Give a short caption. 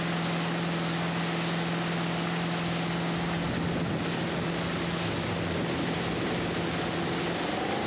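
Motorboat engine running at speed.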